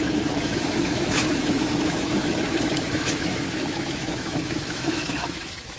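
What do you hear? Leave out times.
A toilet flushing repeatedly.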